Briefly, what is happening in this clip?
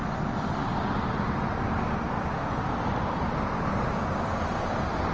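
Cars driving past on the road, a steady noise of tyres and engines.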